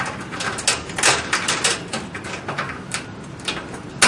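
Wires being worked out of the push-in terminal blocks on a fluorescent fitting's ballasts: a run of small clicks and scrapes of wire and plastic, with one sharp, louder click about four seconds in.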